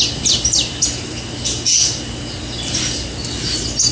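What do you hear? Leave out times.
Small birds chirping and calling in short, quick high notes, scattered irregularly.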